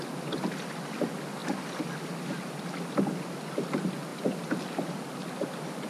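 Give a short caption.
Light water lapping against a kayak's hull, with scattered soft taps and knocks at irregular intervals.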